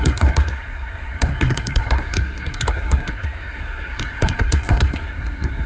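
Typing on a computer keyboard: quick runs of keystrokes in short bursts, with brief pauses between them.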